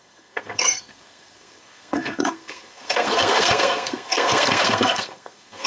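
Honda GX160 single-cylinder engine turned over by hand on its recoil starter rope, three pulls of about a second each, after a light metallic clink and a couple of knocks. It is being cranked for a compression test and does not fire: the engine has very low compression.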